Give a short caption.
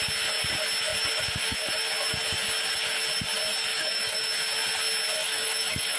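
Electric hand angle grinder running steadily as a homemade corn mill, its dull ceramic-cutting disc grinding dried corn kernels into meal. A steady high whine over a gritty rasp, with many irregular small ticks.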